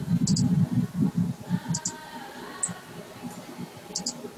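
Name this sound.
computer mouse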